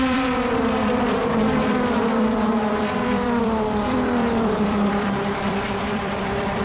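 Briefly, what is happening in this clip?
Race cars' engines running at speed as a pack passes on the oval's straight, their notes sweeping and falling in pitch as they go by.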